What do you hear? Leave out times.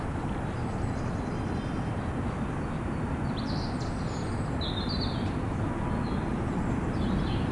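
Birds chirping in short scattered calls over a steady low rumble that slowly grows louder.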